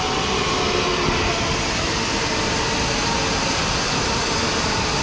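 Zipline trolley running along the steel cable, with wind rushing over the microphone during the ride: a steady, loud rushing noise.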